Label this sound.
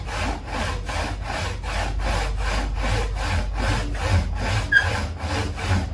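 hand saw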